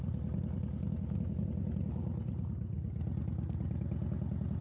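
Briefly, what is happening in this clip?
Cruiser motorcycle engine running under way.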